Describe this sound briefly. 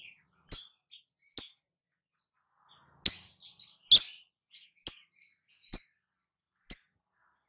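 Lovebird calling with sharp, high chirps at irregular intervals.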